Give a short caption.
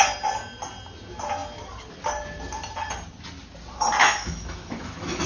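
Brass utensils being handled and knocking against each other: a series of clinks and knocks, several of them leaving a short metallic ring.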